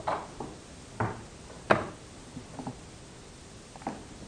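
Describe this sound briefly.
Backgammon dice, leather dice cup and checkers knocking and clicking on a wooden board: a few single knocks.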